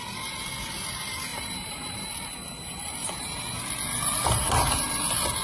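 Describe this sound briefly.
Small electric motor and gearbox of an FMS FCX24 Power Wagon RC crawler whirring with a thin steady whine, broken by sharp plastic clicks and knocks.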